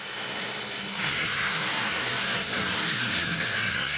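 Pit bike's small engine running and revving: its pitch climbs about a second in, holds steady, then dips and rises again near the end.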